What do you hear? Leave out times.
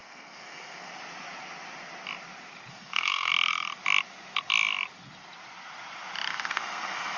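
Rock ptarmigan giving dry, croaking rattle calls in short rasping bursts.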